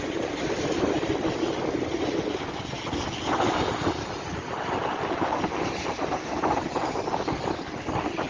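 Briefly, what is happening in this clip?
Cars driving past on a rain-wet road, their tyres hissing on the wet asphalt over a steady rushing noise.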